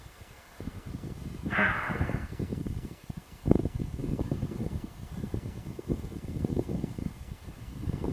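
Wind buffeting a body-worn camera's microphone in an open field: an irregular low rumble with rustling, and a brief higher hiss about two seconds in.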